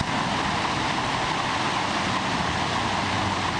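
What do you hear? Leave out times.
Homemade turbojet engine with afterburner running hard: a loud roar with a high steady turbine whine.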